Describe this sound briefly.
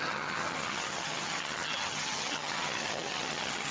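Steady rushing noise of a cattle barn's ambience, with a few brief louder rustles among the cows at the feed fence.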